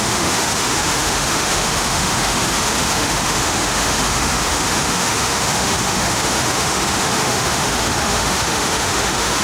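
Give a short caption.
Muddy flash-flood water pouring in a wide cascade over the edge of a road embankment, a steady rush of falling water. It is a wadi in spate after thunderstorm rain.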